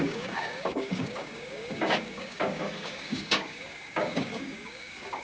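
Saltwater crocodile thrashing against a boat's side as it is hauled in on a catch pole: irregular splashes and hard knocks, the loudest about three quarters of a second, one and a half, and three seconds in. Behind them, frogs call in quick runs of short falling croaks.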